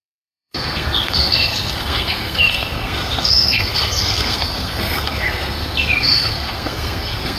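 Small birds chirping in short, rapid calls over a steady low outdoor rumble; the sound cuts in just under a second in, after dead silence.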